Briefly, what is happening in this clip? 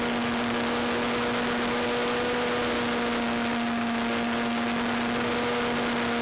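Electric motor and propeller of a Durafly Tidewater RC seaplane running at a steady in-flight throttle, heard loud from the onboard camera with a hiss of rushing air.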